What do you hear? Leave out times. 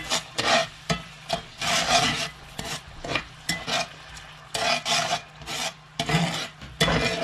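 Water hitting a hot cast iron pan of browned tomato paste and garlic, sizzling steadily as the pan is deglazed.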